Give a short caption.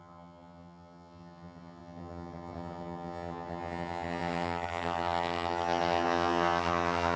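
A vehicle passing close by.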